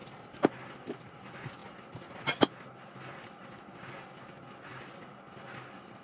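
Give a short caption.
Knife slicing a rolled pastry log on a parchment-lined baking tray: a few sharp taps of the blade and pieces against the tray.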